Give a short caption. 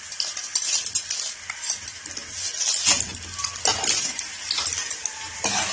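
Hot oil sizzling in a pan as breadcrumb-coated veg balls finish deep-frying, with scattered clinks and scrapes of a steel slotted skimmer against a wire-mesh spider strainer and the pan as the golden balls are lifted out.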